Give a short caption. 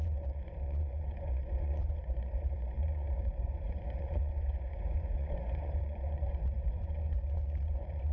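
Fat bike rolling steadily over snow-packed lake ice, with a constant low rumble of wind on the bike-mounted camera's microphone and the odd faint rattle.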